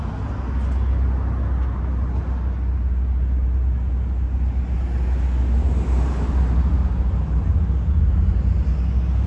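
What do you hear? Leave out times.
City street traffic: cars driving through an intersection and past.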